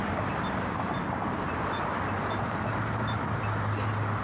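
Outdoor vehicle and traffic noise: a steady low engine hum that grows stronger about halfway through, over a general rumble.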